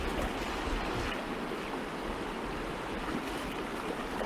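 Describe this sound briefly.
Shallow river rushing steadily over stones.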